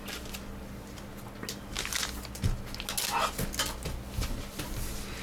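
Soft rustling and scattered light clicks of trading cards and pack wrappers being handled, over a faint steady hum; the loudest handling comes in the middle.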